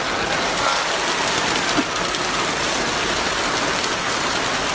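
Heavy rain falling steadily, with one short knock about two seconds in.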